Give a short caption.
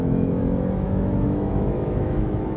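2014 Lexus IS350 F-Sport's V6 engine heard from inside the cabin at speed on a race track.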